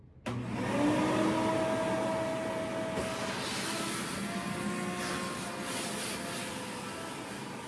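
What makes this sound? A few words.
vacuum cleaner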